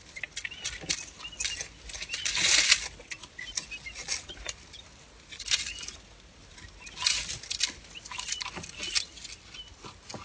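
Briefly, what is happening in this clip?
Three-day-old quail chicks scratching and pecking about in shredded paper bedding: an irregular patter of rustles and taps, louder in several short spells, with faint high peeping.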